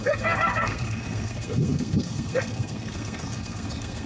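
Coyote barking an alert: a quick run of rising yipping barks about a quarter second in, then a single short bark about two and a half seconds later, over a steady low hum.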